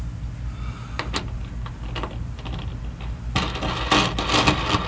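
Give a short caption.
Small clicks and rattles of a crossbar dent puller's metal bridge and plastic knobs being handled: a few single clicks.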